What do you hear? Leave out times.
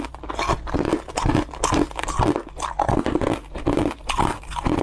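Crushed ice being bitten and chewed close to a clip-on microphone: a rapid, continuous run of crunches, bite after bite.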